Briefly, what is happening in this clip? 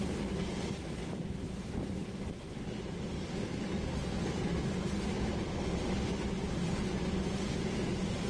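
Loaded tank cars of a long oil train rolling steadily past, with the continuous rumble and clatter of wheels on the rails.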